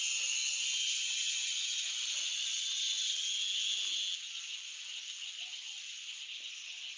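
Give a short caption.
Forest ambience: a dense, steady high-pitched chorus of wild creatures.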